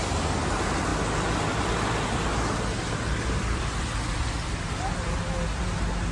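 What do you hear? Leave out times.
Steady low rumble and rushing noise of a car driving along a flooded, rain-wet road, heard from inside the cabin.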